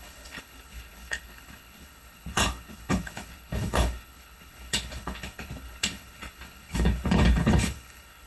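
IKEA TUPPLUR roller blind tube and its plastic end cap knocking and clicking against the mounting bracket as they are pushed into place. A sharp knock about two and a half seconds in, a few more knocks and light ticks after it, then a quick run of rattling knocks lasting about a second near the end.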